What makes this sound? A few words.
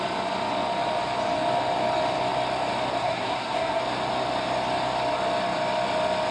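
mechanical drone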